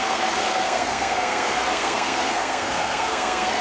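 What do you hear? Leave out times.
Handheld hair dryer blowing steadily with a faint steady whine.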